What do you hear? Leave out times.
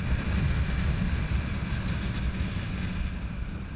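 Honda CB500F's parallel-twin engine running as the bike rides along, a steady low rumble mixed with wind rushing over an onboard camera microphone.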